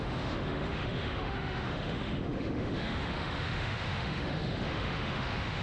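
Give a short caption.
Airflow buffeting a hang glider's wing-mounted camera microphone in flight, a steady loud rush of wind.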